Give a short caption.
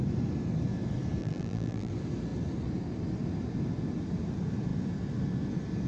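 Airliner cabin noise.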